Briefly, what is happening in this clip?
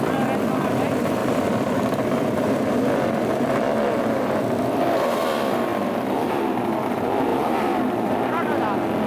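Several motorcycle engines running and revving at once in a dense, overlapping din.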